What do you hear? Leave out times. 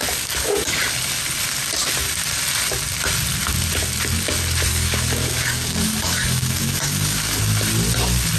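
Garlic fried rice with egg sizzling in a hot metal wok as a metal spatula stirs and scrapes it, with many clicks of the spatula against the pan.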